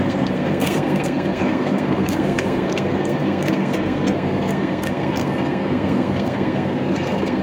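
A person eating rice by hand: scattered faint clicks and squishes of chewing and of fingers mixing mutton biryani, over a steady low hum.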